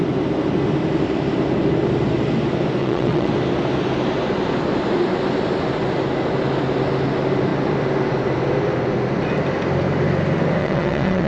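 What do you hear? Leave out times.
Berner Oberland Bahn train running, heard from inside the passenger car: a steady rumble and rail noise.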